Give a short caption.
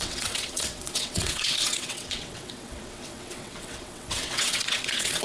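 Plastic card sleeves crinkling and rustling as they are handled, with small clicks.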